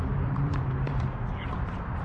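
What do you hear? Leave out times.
Tennis ball being struck by rackets and bouncing on the court: a handful of sharp knocks.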